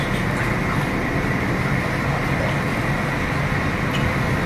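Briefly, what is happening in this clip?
A model passenger train running slowly along its layout track, a steady low hum and hiss over the room's ventilation noise.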